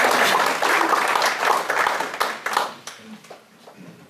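A small audience applauding by hand, the claps thinning out and stopping about three seconds in.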